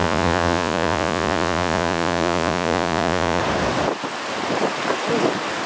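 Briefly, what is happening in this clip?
River water rushing steadily over a low weir.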